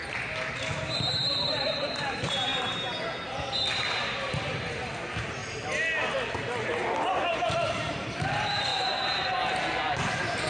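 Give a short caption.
Indoor volleyball game in a gym hall: players calling out and spectators talking, thuds of the ball being hit and bouncing, and short high sneaker squeaks on the court floor, all echoing in the hall.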